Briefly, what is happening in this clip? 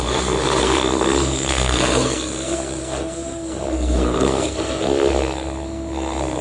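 Male Siberian rubythroat singing in short, irregular phrases over a steady mechanical drone with an even hum and a gusty low rumble of wind on the microphone.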